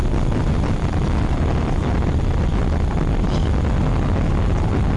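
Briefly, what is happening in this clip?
Airbus A380 on its landing roll, heard from inside the cabin: a steady, loud low rumble and rush of noise.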